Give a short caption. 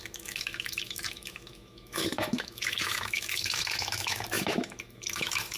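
Zesty Italian dressing poured from a bottle onto shrimp in a bowl, splashing and glugging. A lighter trickle comes first.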